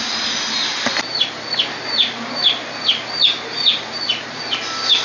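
A bird calling: a run of short, high, falling notes, about three a second, starting about half a second in and lasting some four seconds.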